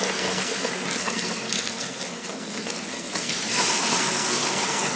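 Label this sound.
frying food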